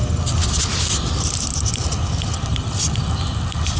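Scattered light ticks and clicks over a faint outdoor background hiss, with no insect buzz.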